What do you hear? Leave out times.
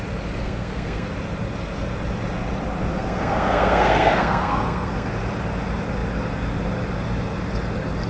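Antique farm tractor engines running steadily while pulling plows.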